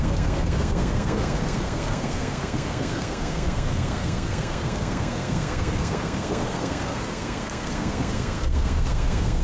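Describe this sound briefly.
Recorded thunderstorm.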